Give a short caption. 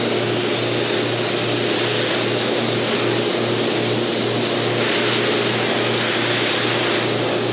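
Gravity-feed spray gun hissing steadily as it sprays paint onto plastic rocker panel covers, over a steady low mechanical hum.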